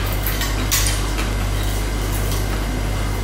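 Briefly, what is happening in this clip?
Soft eating sounds: a few faint, irregular clicks of chewing and fingers picking at fried fish, over a steady low hum.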